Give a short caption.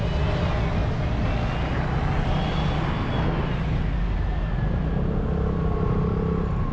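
Steady wind and road rumble while riding a scooter in traffic.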